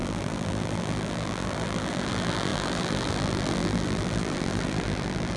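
Ocean surf breaking and washing up the beach, a steady rushing that swells a little about halfway through, with low wind rumble on the microphone.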